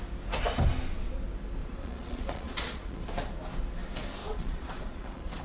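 Soft thumps and rustling of hands and feet on a rubber exercise mat during inchworm walkouts, with one heavier thump about half a second in.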